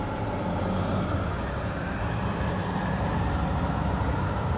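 Car engine idling, a steady low rumble heard from inside the car's cabin.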